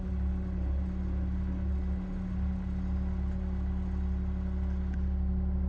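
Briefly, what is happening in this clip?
Bobcat S185 skid-steer loader's Kubota four-cylinder diesel engine running at a steady speed, heard from inside the cab.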